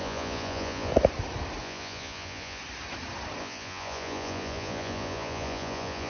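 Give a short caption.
Insects chirping in a high, fast, even rhythm over quiet outdoor air, with faint footsteps on soil and scattered light knocks.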